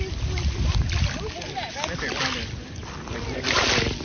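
Wind buffeting the microphone, strongest in the first second or so, with faint voices talking in the background and a short rush of noise near the end.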